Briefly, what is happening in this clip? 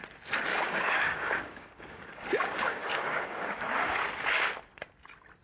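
A digging tool driven into wet gravelly sediment and levered up: an irregular run of gritty crunching and scraping of stones and shingle.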